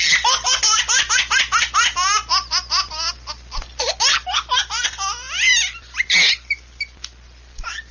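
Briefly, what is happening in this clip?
High-pitched laughter in repeated bouts of quick, rapid bursts, over a steady low hum.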